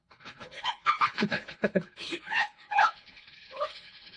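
A person's voice making wordless vocal sounds and laughter, in short bursts, with a steady buzzy sound in the last second and a half.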